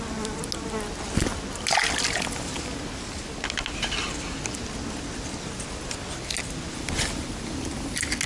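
A steady buzzing hum with a wavering pitch, broken by several sharp clicks and taps, the loudest about one and a half seconds in.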